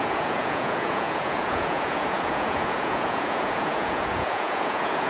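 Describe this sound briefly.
Steady rush of a shallow, rocky river running over stones and small rapids.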